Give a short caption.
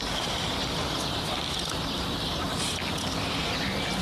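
Cats crunching dry kibble from a plastic tub: scattered crisp clicks of chewing.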